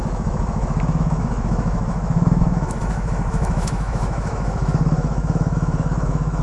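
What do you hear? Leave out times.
A steady low motor-like rumble that swells and eases, with scattered faint clicks.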